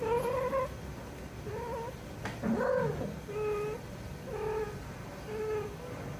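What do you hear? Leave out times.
Female domestic cat in heat calling.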